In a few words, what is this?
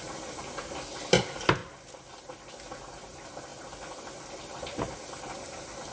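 water tap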